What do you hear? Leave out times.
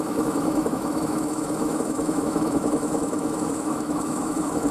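Milling machine running a 10 mm end mill across the top of a pair of brass blocks in a face-milling pass.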